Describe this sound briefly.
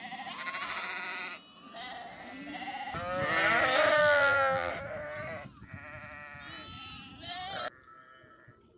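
Flock of sheep and lambs bleating, one call after another with many overlapping.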